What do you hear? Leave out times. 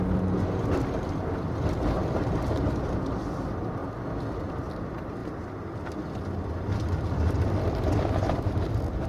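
Road vehicle's engine and tyre noise while climbing a mountain road, with the engine under load.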